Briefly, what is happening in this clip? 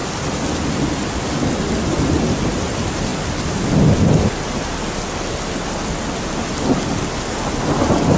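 Steady rain falling on foliage, with low rumbles of distant thunder.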